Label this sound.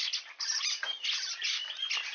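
lovebird chick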